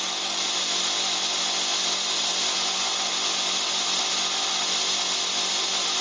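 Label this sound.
belt grinder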